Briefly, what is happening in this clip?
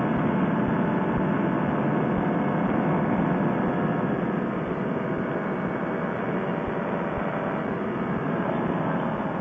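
Fresh Breeze Monster two-stroke paramotor engine and propeller running steadily at cruise power in flight, with wind rush mixed in, exhausting through a freshly repaired silencer.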